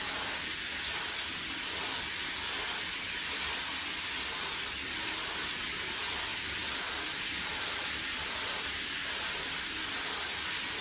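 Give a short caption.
Water spraying from a handheld shower head onto a dog's wet fur in a plastic tub.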